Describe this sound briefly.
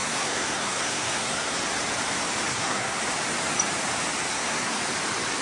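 Amicalola Falls, a tall waterfall cascading down steep rock, rushing with a steady, even roar of falling water.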